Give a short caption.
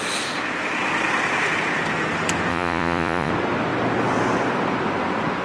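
Steady wash of breaking ocean surf with wind on the microphone.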